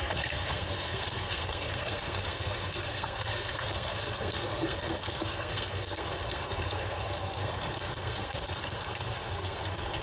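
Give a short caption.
Food sizzling as it fries in a non-stick frying pan, steady throughout, over a constant low hum. A few short clicks of the spatula and plate against the pan.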